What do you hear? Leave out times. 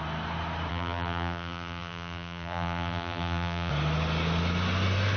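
Semi truck's diesel engine pulling away and accelerating, its pitch climbing and dropping back several times as it works up through the gears.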